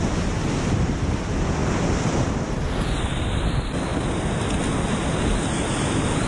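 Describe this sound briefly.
Steady loud roar of whitewater rapids heard from a kayak running them.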